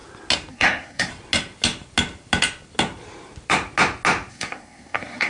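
Hand hammer striking a hot steel bar on an anvil in quick, light blows, about three a second, with a short pause a little past halfway: forging the tail of a mouse hook.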